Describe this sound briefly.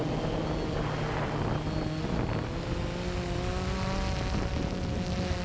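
DJI Phantom quadcopter's motors and propellers running, picked up by the camera on the drone itself.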